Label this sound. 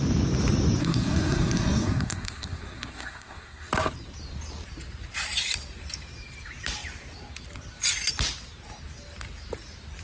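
fire blow pipe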